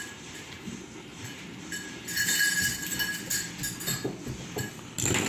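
Metal fidget spinners clicking and clinking against each other as they are stacked into a tower on a wooden desk. The clatter is busiest between about one and a half and three seconds in, and there is one sharp knock near the end.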